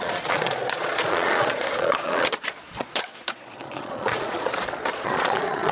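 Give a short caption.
Skateboard wheels rolling over concrete, with repeated sharp clacks and cracks as the board hits the ground and the ledge.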